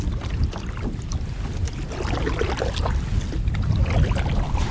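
Canoe paddle strokes dipping and splashing in lake water, against a low rumble of wind on the microphone, growing louder near the end.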